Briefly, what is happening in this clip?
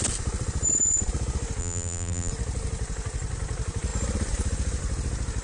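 Trials motorcycle engine running steadily at low revs while the bike picks its way slowly over rough ground, with short throttle blips. A few sharp clicks and knocks come through.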